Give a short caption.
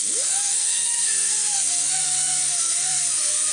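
Small metal clicks and knocks as a sanding disc is fitted to a pneumatic right-angle grinder.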